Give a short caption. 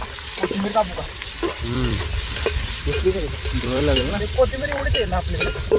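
Metal spoon stirring and scraping frying onion-tomato masala in an aluminium pot, with repeated clinks against the pot and a steady sizzle.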